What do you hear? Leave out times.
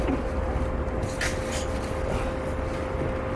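Steady mechanical hum, like a vehicle engine running.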